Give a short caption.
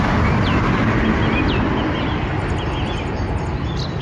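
Many small birds chirping, with short quick calls that slide in pitch.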